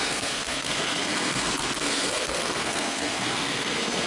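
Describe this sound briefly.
N-gauge model train running on the track, heard from a camera car riding on the layout: a steady hiss and rattle of small wheels on rail.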